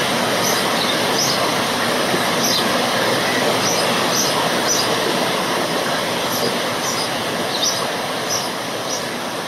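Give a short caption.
Steady rain falling on forest foliage.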